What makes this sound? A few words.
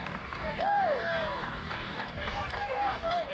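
crowd cheering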